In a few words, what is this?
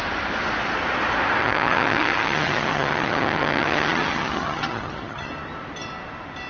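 level crossing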